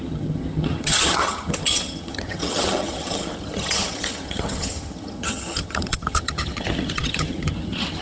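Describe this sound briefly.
Footsteps crunching and scuffing over debris on a lab floor.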